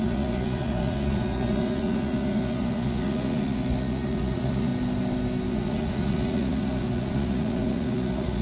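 Jet airliner engines at takeoff power, heard from inside the passenger cabin during the takeoff roll: a steady drone with several held hum tones over a low rumble.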